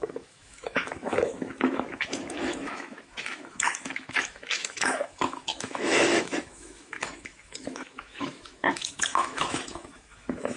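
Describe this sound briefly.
Close-miked ASMR eating sounds: irregular wet clicks, smacks and slurps of lollipops and candy being licked and sucked, with bursts of crackle. In part a cat licking a squeeze-tube treat.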